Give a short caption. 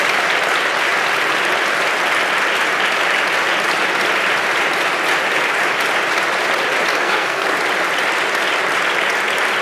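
A large audience applauding steadily, a dense, even clatter of many hands clapping at once.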